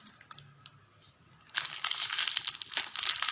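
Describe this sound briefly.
Crinkly pink plastic wrapper of a toy blind bag being handled and torn open by hand.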